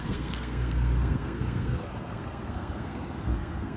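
Road noise inside a moving car, a low steady rumble. About two seconds in it gives way to a quieter, even outdoor background.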